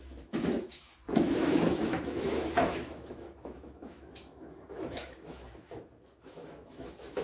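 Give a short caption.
Cardboard box being cut open with a utility knife and handled.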